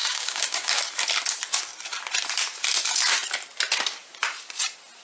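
Foil booster-pack wrapper crinkling and crackling as it is handled, stopping shortly before the end.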